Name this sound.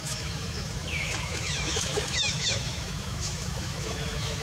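monkey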